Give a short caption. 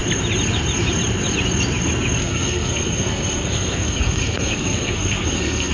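Night insect chorus of crickets chirping steadily.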